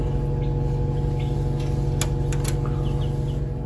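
Steady electric hum of a small egg-incubator fan, with a few sharp clicks a little past halfway.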